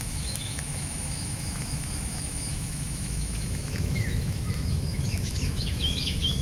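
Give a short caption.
Wild birds chirping.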